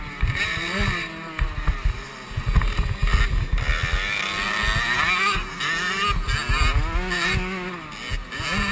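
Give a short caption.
KTM 65 single-cylinder two-stroke motocross engine revving up and down hard through the gears.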